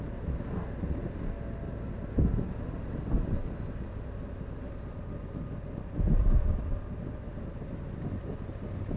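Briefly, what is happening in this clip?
Motorcycle engine running steadily while riding along a winding road.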